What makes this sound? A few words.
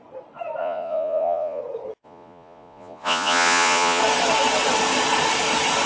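electric drill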